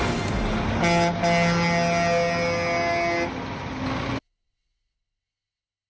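Vehicle noise with truck air horns honking, one long held horn blast starting about a second in; all sound cuts off suddenly a little over four seconds in.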